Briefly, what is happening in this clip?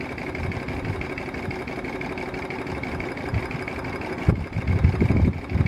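3½-inch gauge live-steam Rob Roy model tank locomotive running on blocks with its wheels spinning free: a fast, steady beat from the small engine and its motion.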